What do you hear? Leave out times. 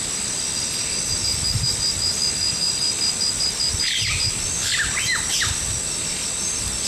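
Insects trilling with a steady high-pitched buzz and a fast pulsing chirp under it, while a bird gives short falling calls now and then.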